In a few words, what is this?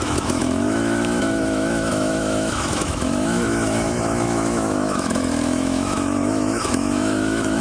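dirt bike engine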